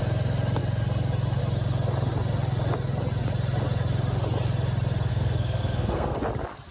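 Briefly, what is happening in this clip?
Motorcycle engine running while riding, a steady low drone.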